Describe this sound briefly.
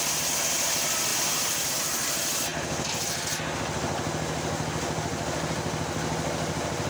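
Circular sawmill blade ripping gempol wood lengthwise into boards: a loud, steady whine and hiss of the saw in the cut.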